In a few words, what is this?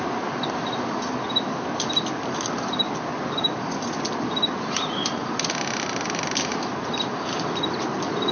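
outdoor ambience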